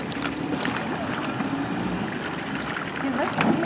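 Small outboard motor on a jon boat running steadily, with water noise around the hull.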